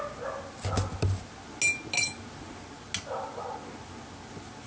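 A watercolour brush tapped against a hard cup or dish: two light, ringing clinks close together about two seconds in, after a couple of soft knocks.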